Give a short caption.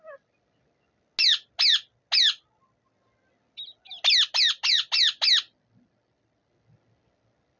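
Rose-ringed parakeet screeching: two faint short notes.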